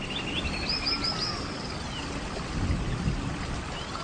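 Birdsong over a low background hiss: a short phrase of high chirps about a second in, repeated almost identically near the end.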